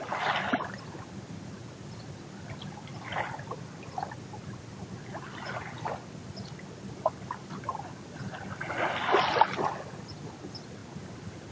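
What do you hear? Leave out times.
Small waves lapping onto a sandy, shelly beach.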